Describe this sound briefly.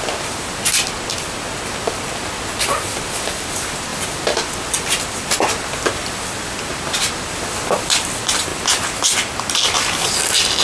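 Kittens' claws scratching and scrabbling on cardboard and upholstery as they climb.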